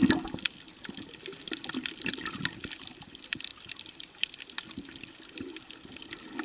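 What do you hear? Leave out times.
Underwater sound picked up by a camera on a snorkeling dive over a coral reef: muffled sloshing water with many scattered sharp clicks and crackles.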